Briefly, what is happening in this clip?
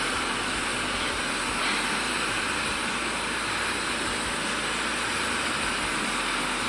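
Heavy-equipment diesel engine running steadily close by, a loud, even, unchanging rumble and hiss.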